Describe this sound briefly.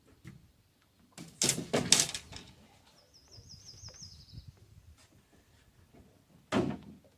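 Scattered dull knocks and thuds.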